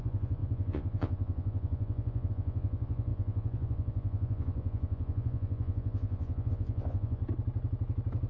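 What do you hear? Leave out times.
Honda FourTrax Foreman ATV engine idling steadily while the machine stands still, with a few light paper crinkles and clicks from a trail map being unfolded.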